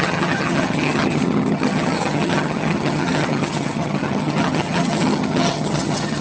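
Cabin noise inside a moving coach bus: steady road and engine rumble, broken by a dense, irregular crackling rattle.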